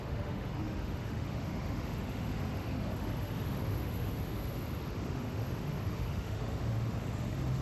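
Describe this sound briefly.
Steady city traffic noise: a low rumble of many car, bus and motorbike engines and tyres on a busy multi-lane road, with no single vehicle standing out.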